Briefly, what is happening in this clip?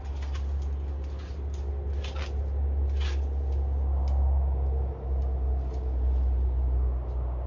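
A leaf rake scraping and scratching through sawdust and wood chips on a dirt floor, in irregular strokes over a steady low rumble.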